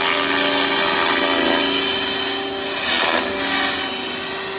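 Protos 500 electric RC helicopter in flight: the steady whine of the motor and gears with rotor blade noise, swelling louder briefly about three seconds in.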